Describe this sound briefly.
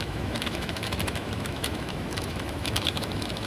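Wood fire crackling under a skillet of steaming fish: scattered sharp pops and crackles over a steady hiss.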